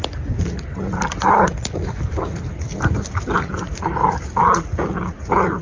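Two puppies play-fighting, making a run of short growls and yips from about a second in. Sleet ticks sharply on the microphone now and then.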